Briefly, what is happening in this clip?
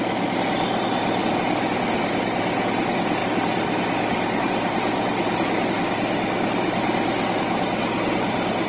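Fire truck's diesel engine running steadily, an even drone.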